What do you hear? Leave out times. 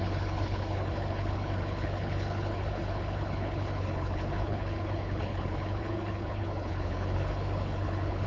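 Bobcat T300 compact track loader's 81 hp Kubota diesel engine idling steadily.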